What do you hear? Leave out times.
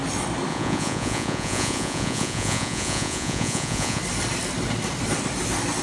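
JR East E231-series electric commuter train passing over a level crossing.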